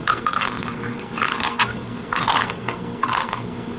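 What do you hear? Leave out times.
Close-miked chewing of kohakutou, Japanese crystal candy cubes.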